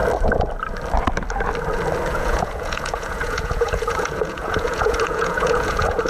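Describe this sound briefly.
Muffled underwater water noise picked up by a camera held under the surface: steady gurgling and sloshing.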